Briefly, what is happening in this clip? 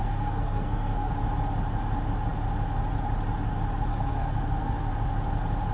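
Semi truck's engine and road noise heard from inside the cab, a steady drone at cruising speed with a constant high hum over it.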